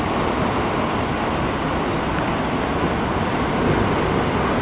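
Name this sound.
ambient noise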